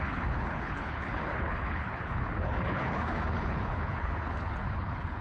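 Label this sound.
road traffic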